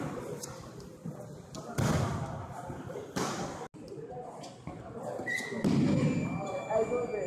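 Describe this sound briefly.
Bodies slamming onto padded training mats during grappling takedowns.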